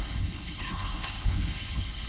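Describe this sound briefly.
Small saddle-tank steam locomotive pulling a passenger coach slowly past, with steam hissing and the wheels clacking over the rails, growing steadily louder as it draws near.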